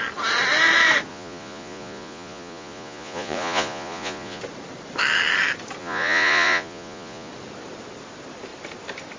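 New Caledonian crow giving harsh, nasal calls in two pairs, about five seconds apart. A few faint sharp clicks fall in the gap between them.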